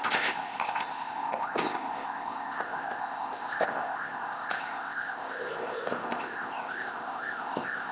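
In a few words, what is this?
siren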